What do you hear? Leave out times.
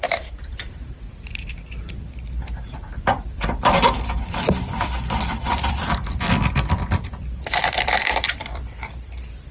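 Hands handling small screws and parts on a tube amplifier kit's metal chassis during assembly: intermittent scraping and light rattling.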